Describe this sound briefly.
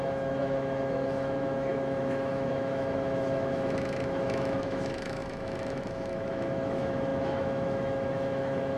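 Steady machinery hum of the car ferry Shirahama-maru, heard inside its forward passenger cabin.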